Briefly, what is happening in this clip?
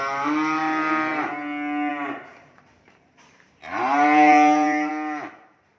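Young beef cattle in a pen mooing.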